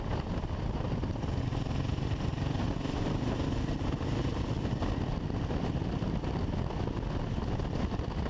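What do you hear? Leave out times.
Honda XRV750 Africa Twin's V-twin engine running steadily at cruising speed, under a constant rush of wind noise on the microphone.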